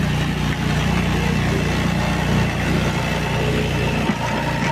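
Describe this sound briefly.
Engine of a BCS 742 walk-behind two-wheel tractor running steadily under load, driving its front-mounted Blade Runner mower through tall grass.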